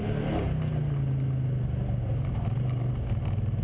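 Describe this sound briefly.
Side-by-side UTV engine running under load, its pitch rising and falling again and again as the throttle is opened and let off over rough ground, with steady wind and gravel noise.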